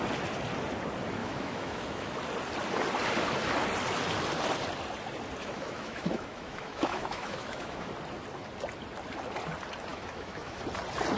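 Rushing sea water and waves, swelling and easing every several seconds, with a few light knocks. Faint high chirping calls begin near the end.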